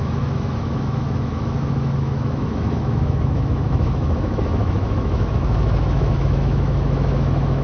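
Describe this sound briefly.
Helicopter engine and rotor running with a loud, steady low hum, heard from inside the cabin as the helicopter comes down low over a grass field to land.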